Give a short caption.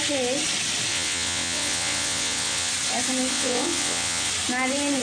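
Spice pastes, powdered spices and green chillies dropped into hot oil with small shrimp in a metal kadai, sizzling loudly as a spatula stirs and scrapes the pan.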